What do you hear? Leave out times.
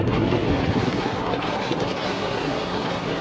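Airflow from a paraglider flight buffeting the camera's microphone: a loud, steady rush of wind noise that swells and eases slightly.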